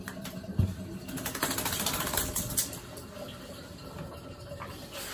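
Quick, light clicks and taps on a wet tiled floor as a wet dog moves about while being towel-dried, with a soft thump about half a second in.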